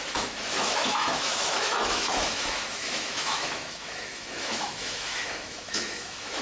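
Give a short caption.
Two grapplers breathing hard and grunting as they wrestle, with bodies and limbs thudding and scuffing on the mats.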